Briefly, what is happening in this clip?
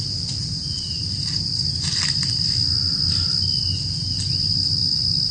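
A steady, high-pitched insect trill runs throughout.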